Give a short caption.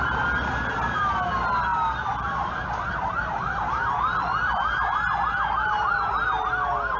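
Several police sirens sounding at once, some in a slow rising and falling wail and others in a fast yelp, over a steady low rumble.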